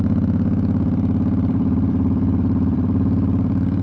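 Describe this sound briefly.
Yamaha V Star 1300's V-twin engine exhaust, recorded close up while riding.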